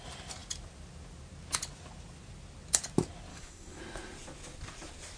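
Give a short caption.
Scissors snipping through sheet foam: a handful of sharp, short snips at irregular intervals, some in quick pairs.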